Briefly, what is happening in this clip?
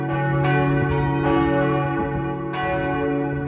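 Three swinging church bells cast by Otto in 1964, tuned cis, fis and ais', ringing together in a steady peal. Their strokes follow each other in an even, overlapping stream, each ringing on into the next over a sustained hum.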